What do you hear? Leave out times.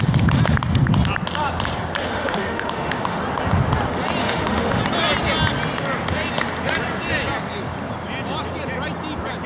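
Scattered hand clapping from spectators, mixed with people talking.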